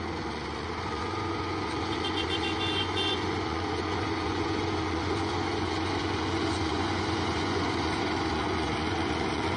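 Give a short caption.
Rural King RK55 tractor engine running steadily under load while pulling a Case 3450 round baler through the hay, a continuous mechanical hum.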